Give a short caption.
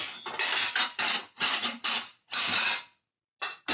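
Kitchen dishes and utensils clattering and scraping while a plate is served.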